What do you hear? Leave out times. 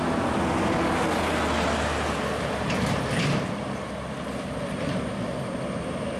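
Heavy diesel buses and trucks passing on a highway.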